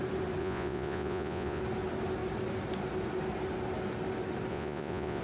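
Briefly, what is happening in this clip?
Steady supermarket machinery hum: an even mechanical drone holding one constant tone, with a couple of faint clicks.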